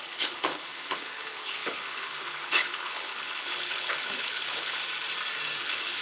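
Curry paste sizzling as it fries in hot oil in a stainless steel pan. In the first three seconds there are several sharp clicks of a spoon and a wooden spatula against the pan as the paste is scraped in.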